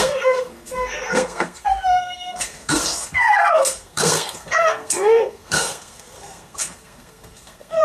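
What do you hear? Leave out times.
A boy's voice making short wordless yells and vocal noises in bursts.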